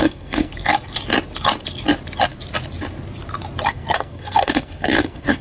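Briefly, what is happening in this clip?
A person chewing and crunching hard ice cubes in the mouth.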